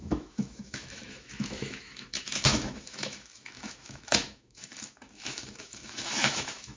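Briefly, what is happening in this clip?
Scattered knocks and rustles of handling.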